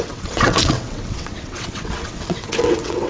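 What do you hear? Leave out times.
Kittens at play: soft, irregular pattering and scuffling of small paws.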